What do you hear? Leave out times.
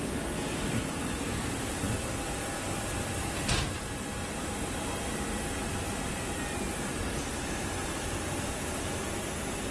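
Steady, loud machinery drone of a parked Boeing 737-700 and the ramp around it, heard from the open forward door.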